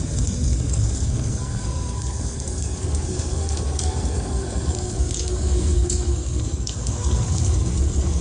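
Tour ride car rolling on its rail through a stone tunnel: a steady low rumble with a few sharp clicks.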